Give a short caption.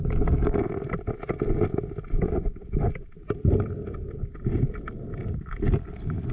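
River gravel and water being worked by hand while sampling bedrock cracks for alluvial gold.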